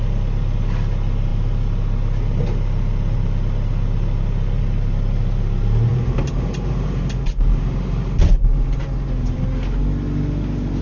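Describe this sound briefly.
Backhoe loader's diesel engine heard from inside the cab, working under load as it clears a track.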